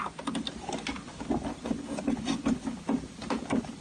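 Fingers threading a coaxial cable connector onto a TV's antenna input, making a run of small, irregular clicks and scrapes of metal and plastic.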